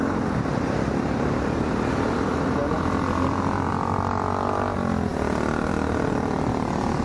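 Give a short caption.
Motorcycle riding along a road: steady wind rush over the microphone with the engine running underneath.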